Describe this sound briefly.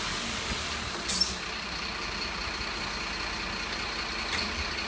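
Heavy garbage truck's diesel engine running at idle with a thin steady whine and a couple of sharp clicks.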